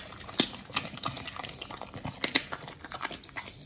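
Pit bull chewing and biting raw food, a run of irregular clicks and smacks with sharper bites about half a second in and again at about two and a half seconds.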